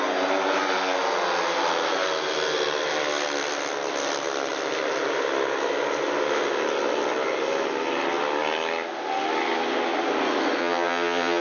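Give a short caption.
Four 500 cc single-cylinder speedway motorcycles racing, several engines revving hard at once. Their pitches sweep up and down again and again as the bikes accelerate down the straights and back off into the bends.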